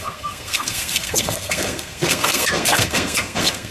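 Scattered light knocks and scratchy rustling as hands handle a bark-covered log mounted on a wood lathe, with a sharper knock about three seconds in.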